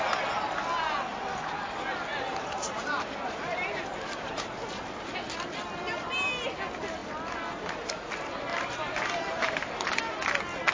Piazza S.Giovanni
A trumpet starts to play...